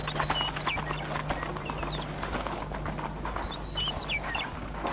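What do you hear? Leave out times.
A horse's hooves clip-clopping at a walk on a hard drive.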